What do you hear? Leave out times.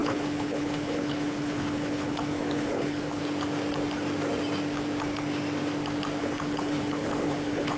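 Guinea pig chewing spinach leaves.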